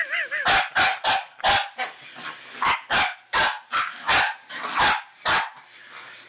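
Miniature pinscher barking sharply and repeatedly at a toy puppy, about a dozen barks in quick runs, stopping about a second before the end.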